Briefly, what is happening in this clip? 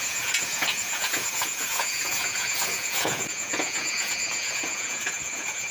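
Small stream fish sizzling as they are tipped into a pot of hot masala over a wood fire.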